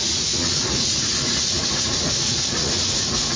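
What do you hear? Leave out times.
Steady, loud hiss of steam in a restaurant kitchen, with a few faint clinks.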